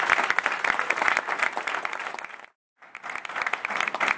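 Audience applauding, a dense run of many people clapping. It breaks off to silence for a moment just under three seconds in, then picks up again.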